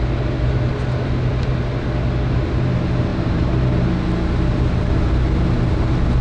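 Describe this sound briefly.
Steady low hum of a stopped NJ Transit commuter train standing at the platform.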